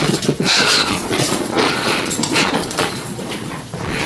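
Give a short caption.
A dog going wild after its walk: short, irregular breathy noises and scuffling as it tears about.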